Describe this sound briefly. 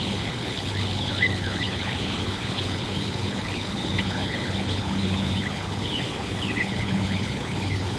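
Bush ambience.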